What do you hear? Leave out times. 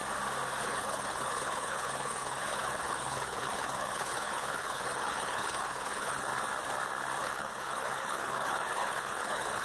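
Helicopter running on the ground with its main rotor turning: a steady, loud turbine and rotor noise with a thin high whine, holding even without rising or falling.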